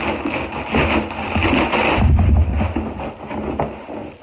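Packaging being opened by hand: irregular crinkling and rustling, with a low thump a little over two seconds in.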